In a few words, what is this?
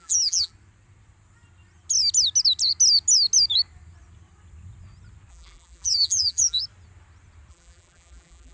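white-eye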